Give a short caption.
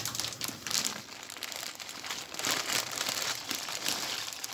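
A spoon stirring in a steel pot of pasta, with irregular scrapes and knocks against the pot.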